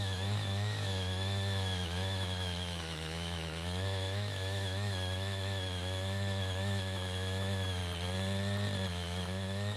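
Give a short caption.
Small engine of a CY80 walk-behind power tiller running continuously under load while ridging loosened soil, its pitch wavering up and down as the load changes.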